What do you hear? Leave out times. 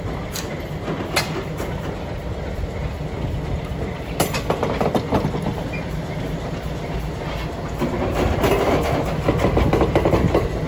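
Steel-wheeled passenger/baggage car rolling slowly along track, its wheels clicking and clunking irregularly over the rails, while a diesel switcher locomotive's engine runs steadily underneath.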